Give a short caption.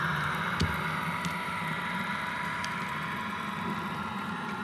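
HO scale model diesel locomotives running past, a steady mechanical whir with a few steady tones.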